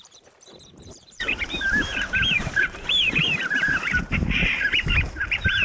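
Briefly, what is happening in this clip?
Waterfowl calling over and over in short calls that rise and fall in pitch.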